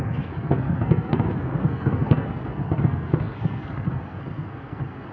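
Fireworks going off: a rapid run of pops and crackles over a low rumble, thinning out and fading away in the last second.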